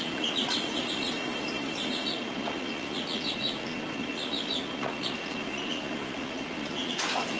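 Young chickens peeping in quick little runs of short, high chirps over a steady background hum, with one sharp knock near the end.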